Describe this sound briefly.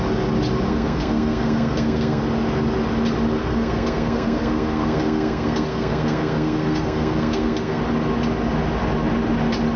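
Empty coal train passing, hauled by diesel locomotives.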